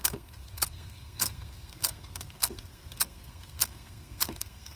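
Hand-held spark striker scraped again and again, eight sharp strikes about every 0.6 seconds, throwing sparks onto quick tinder to light it.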